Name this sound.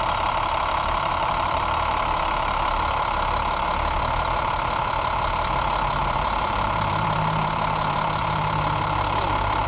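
diesel engine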